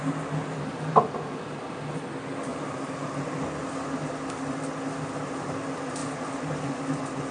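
Steady hum of a kitchen range hood fan over food frying in a pan on a gas stove. There is one sharp clack of crockery or a utensil about half a second in.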